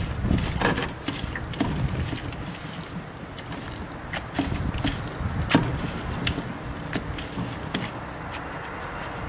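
Hands rubbing wet, silty pond mud through stacked metal sieve screens over a plastic bucket: an irregular scraping rustle with scattered sharp clicks and knocks from the mesh and rims.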